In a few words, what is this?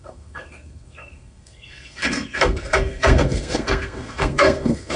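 metal parts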